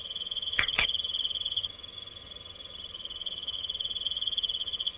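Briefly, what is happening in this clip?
Crickets chirping in faint, overlapping trills over a steady high hiss.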